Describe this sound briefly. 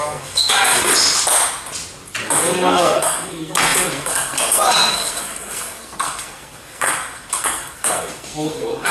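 Table tennis ball being hit by bats and bouncing on the table, sharp clicks at irregular intervals, with people talking throughout.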